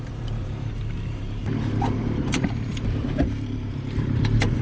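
Boat engine idling with a steady low hum, with a few sharp knocks in the second half.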